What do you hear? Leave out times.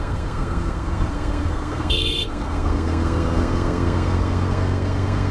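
Motorcycle engine and exhaust running under way in traffic. Its pitch climbs as it accelerates and drops back at gear changes several times.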